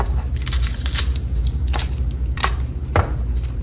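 Kitchen knife knocking on a wooden cutting board and working through dry onion skin while a whole onion is trimmed and peeled: a few sharp knocks, the loudest near the end, over a low steady hum.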